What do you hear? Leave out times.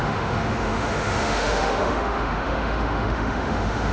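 Road traffic: cars and a lorry passing one after another on a busy road, over a steady rumble of traffic. Several vehicles swell up and fade away as they go by.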